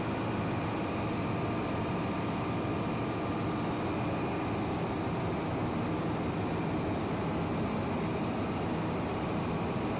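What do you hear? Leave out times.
Loud, steady din of diesel machinery running in a tug boat's engine room, an even dense noise with a low hum and a high whine held throughout.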